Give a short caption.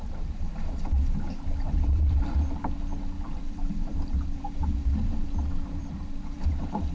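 Open-air sound on a small fishing boat at sea: an uneven low rumble of wind and water with scattered small knocks.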